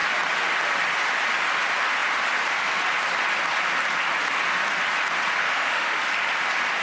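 A large audience applauding, a dense, even clapping that holds steady throughout.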